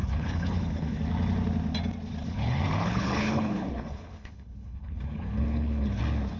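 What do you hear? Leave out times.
A vehicle engine idling steadily.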